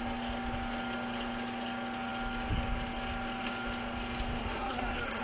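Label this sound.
brake lathe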